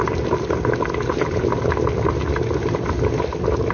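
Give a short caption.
A pot of pork-leg broth with vegetables at a rolling boil.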